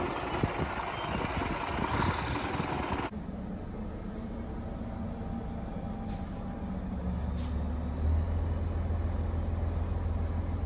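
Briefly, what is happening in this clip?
A diesel railbus at a station platform.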